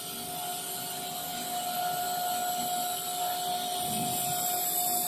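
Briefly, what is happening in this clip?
Corrugated plastic pipe extrusion line running.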